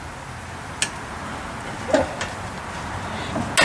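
New brake pad being worked into a front brake caliper bracket: a few light metal clicks, with a louder, briefly ringing click near the end as the pad's steel backing plate knocks against the bracket.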